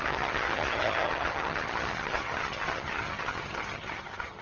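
An audience applauding, fading out over the last second or so and then cutting off.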